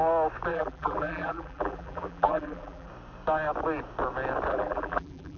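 A man's voice heard over a crackly, narrow-band radio link, spoken in short phrases with pauses: archival Apollo 11 moonwalk transmission audio.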